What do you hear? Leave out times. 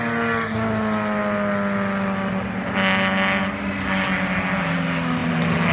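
Racing cars' engines at high revs passing on the circuit one after another, each engine note rising as the car accelerates and falling away as it goes by.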